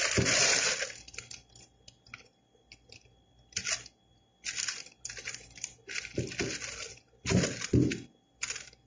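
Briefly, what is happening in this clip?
Thin plastic shopping bags crinkling and rustling in irregular bursts as hands dig through and pull at them, with short pauses in between.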